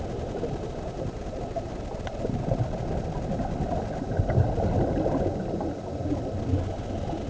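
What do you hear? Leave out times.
Muffled underwater sound heard through a camera housing.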